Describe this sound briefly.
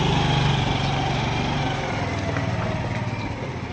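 Small motor scooter engine.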